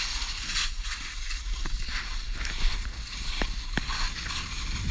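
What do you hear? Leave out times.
Skis scraping and hissing over hard, thin early-season snow during a downhill run, with wind rumbling on the camera's microphone and a few sharp clicks.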